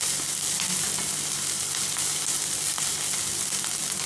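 Chopped onions, green chillies and curry leaves sizzling in hot oil in a nonstick kadai over a high flame, stirred with a wooden spatula. A steady hiss with scattered sharp clicks.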